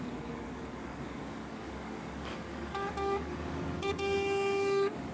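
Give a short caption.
Trucks driving past with their engines running, and a truck horn sounding.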